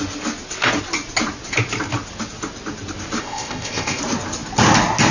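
Irregular light clicks and scratches of pet rats clambering about a wire cage, with a sharp knock about a second in and a louder clatter near the end.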